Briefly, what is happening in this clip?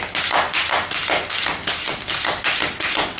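A deck of fortune-telling cards being shuffled by hand.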